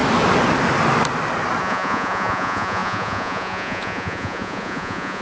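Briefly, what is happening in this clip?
Road traffic noise from cars passing on a residential street.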